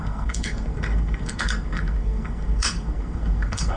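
A few small, sharp plastic clicks and taps, spread out, the loudest a little under three seconds in, as fingers work the battery compartment cap of a small toy drill.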